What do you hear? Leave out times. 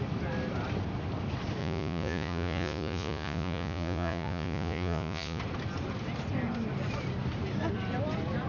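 Steady low hum of an Airbus A340-300's cabin at the gate during boarding.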